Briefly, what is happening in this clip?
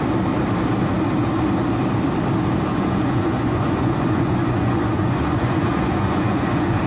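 Steady cabin noise of a Boeing 747-400 in flight, heard from a window seat over the wing: the drone of its General Electric turbofan engines mixed with rushing airflow and a constant low hum.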